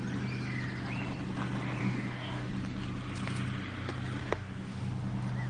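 A steady low droning hum like a running engine, which drops away suddenly near the end, with faint bird chirps and a few light clicks over it.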